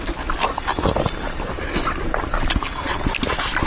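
Eating sounds: scattered small wet clicks and smacks of people chewing smoked pork and picking at food on banana leaves with their fingers, with one sharper tick about three and a half seconds in.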